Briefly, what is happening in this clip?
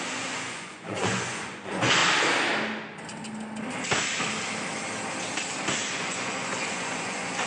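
Single-wire chain-link fence machine running: a steady motor hum.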